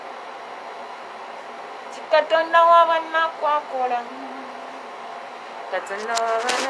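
A steady hum of room noise, with a woman's voice heard in two short stretches, about two and a half seconds in and again near the end. A sharp knock sounds just before the end.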